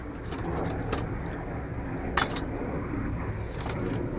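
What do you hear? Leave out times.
Scattered light metallic clicks and clinks of small parts being handled at a steering-wheel hub.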